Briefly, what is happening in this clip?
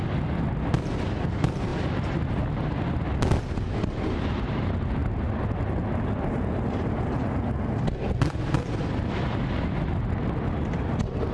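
Fireworks display: aerial shells bursting one after another, many sharp bangs over a continuous low rumble.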